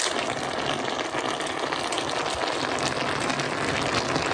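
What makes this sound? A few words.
frying pan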